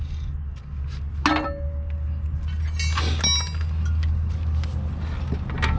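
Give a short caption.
Metal tools and parts clinking and clanking.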